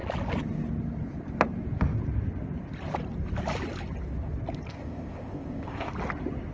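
Water splashing and lapping at the side of a small boat as a hooked striped bass is drawn alongside and lifted out by hand, over a steady low rumble. A few sharp knocks against the boat come through, the loudest about a second in.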